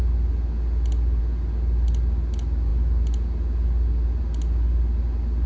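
Six sharp computer mouse button clicks at irregular spacing, each a quick press and release, as a password is entered on an on-screen keyboard. A steady low electrical hum runs underneath.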